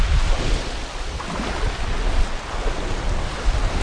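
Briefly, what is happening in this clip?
Small sea waves washing in over a pebble beach, with wind buffeting the microphone as a heavy low rumble.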